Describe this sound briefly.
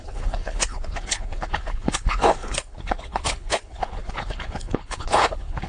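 A person slurping and chewing noodles from a spicy broth close to a clip-on microphone: a string of wet slurps and mouth noises.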